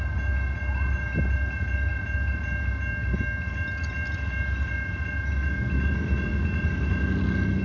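Railroad crossing warning bell starting to ring just after the start and ringing steadily over a low rumble. From about five and a half seconds in, an approaching train grows louder beneath it.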